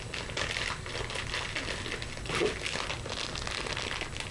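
Plastic packaging crinkling as a doll headband is unwrapped by hand, in a steady run of crackles with one louder crackle a little past halfway.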